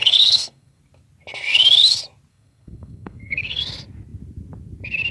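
Human mouth imitation of a western chorus frog call, made as a wet whistle with the uvula rattling: four rising, trilled creaks, each under a second long, the first two loudest.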